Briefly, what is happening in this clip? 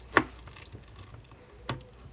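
Wooden spatula stirring hard wax beads in the metal pot of a Mylee wax warmer.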